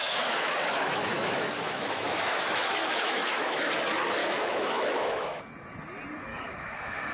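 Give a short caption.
Military jet aircraft passing low overhead.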